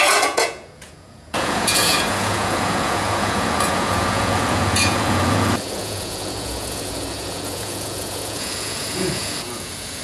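A metal spoon clattering against an aluminium pot of stuffed brinjal curry, then a steady hiss of the curry cooking on the stove.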